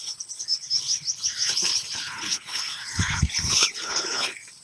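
Small birds chirping, with a quick high trill about half a second in, over the rustle of leafy bushes being pushed through. A few low thumps about three seconds in are the loudest sound.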